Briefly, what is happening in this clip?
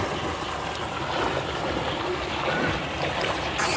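Steady rush of running water with splashing.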